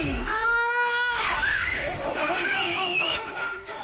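A young child's high-pitched voice, drawn out in long wavering cries that slide down in pitch about halfway through.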